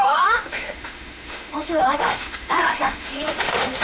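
A young child's voice making wordless sounds: a high call sliding downward at the very start, then a few short vocal sounds, with a single sharp knock of plastic toys shortly before the end.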